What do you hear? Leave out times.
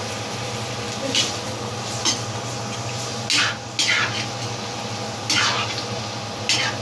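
A spatula scraping and knocking against a pan as chicken pieces are stirred in coconut milk, in about a dozen irregular strokes.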